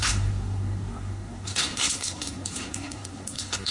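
Plastic blister packs of tablets crinkling and crackling as tablets are pressed out through the foil, in clusters of sharp crackles about two seconds in and again near the end.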